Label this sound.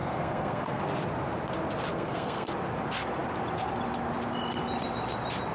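tennis racket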